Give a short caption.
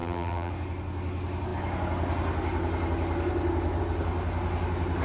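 A 2013 Dodge Challenger's 6.4-litre 392 HEMI V8 idling steadily with a single-cylinder misfire, which the scan tool puts on cylinder three.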